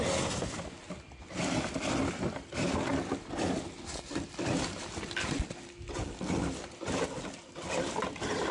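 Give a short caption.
Dry fallen leaves crunching and rustling in irregular bursts, with a faint steady whine from an RC crawler truck's electric motor and gears at times.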